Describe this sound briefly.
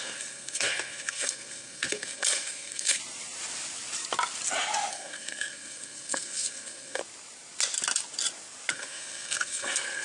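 Small, light axe chopping and splitting wood into kindling: sharp, separate blade strikes into the wood at an uneven pace, sometimes alone and sometimes several in quick succession.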